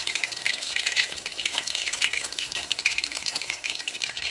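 Hot oil sizzling and crackling with many small pops around batter-coated mushroom pieces as they finish deep-frying and are lifted out in a wire-mesh spider strainer.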